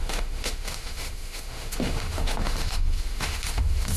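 A deck of tarot cards shuffled by hand: a run of quick, soft clicks and flutters as the cards slide over one another, with a brief brighter swish near the end, over a low steady hum.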